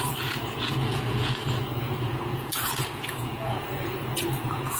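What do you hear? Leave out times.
Loose freezer frost crunching and scraping in many short, irregular crisp crunches, over a steady low hum.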